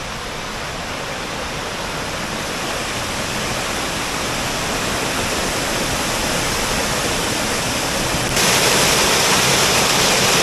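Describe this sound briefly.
Water rushing and splashing down the pools of a fish ladder, a steady noise.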